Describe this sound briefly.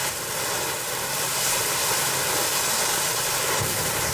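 Fountain battery of pyrotechnic fountains burning, a continuous hissing spray of sparks.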